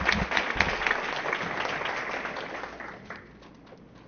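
Audience applause, many hands clapping, dying away about three seconds in.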